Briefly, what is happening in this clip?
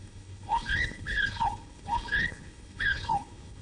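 Frightened whimpering.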